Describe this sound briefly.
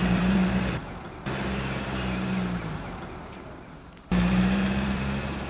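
SML school bus's diesel engine running, heard in three edited pieces.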